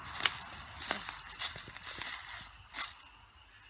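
Footsteps on dry leaf litter, about five steps roughly half a second apart, with a low rumble underneath.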